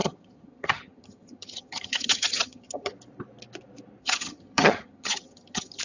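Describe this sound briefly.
A hockey card pack's wrapper being cut with scissors and pulled open. It makes a series of crinkling, crackling rustles.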